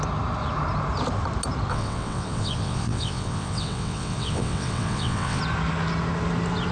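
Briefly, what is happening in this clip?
Sharp metal clicks of a ratchet and Allen socket working a port plug loose on an aftermarket fuel pressure regulator.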